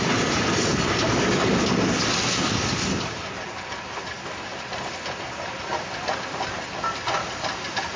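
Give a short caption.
Steam train's carriages rolling across an arch bridge, wheels clattering over the rail joints with a hiss of steam.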